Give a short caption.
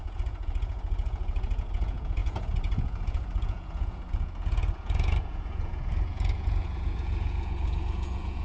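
Massey Ferguson 9000 tractor's non-turbo diesel engine working under load as it pulls a plough through hard soil, growing steadily louder as it comes closer.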